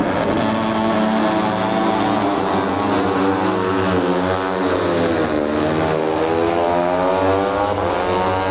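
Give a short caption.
Racing motorcycle engines running at high revs on the circuit, several bikes heard at once. Their engine notes rise and fall and overlap as they accelerate, shift and pass.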